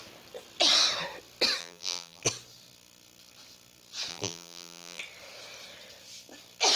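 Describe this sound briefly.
Beagle sniffing and snorting through its nose in short, sharp blasts of air, about seven in all.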